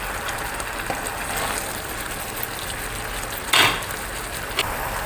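Soy, oyster sauce and Sprite sauce bubbling and sizzling steadily in a pan around a whole chicken as it reduces down. One sharp knock comes a little under four seconds in.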